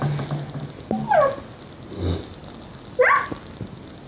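A young child's two short, high vocal squeals, the first falling in pitch and the second rising. A sharp click comes about a second in, just before the first.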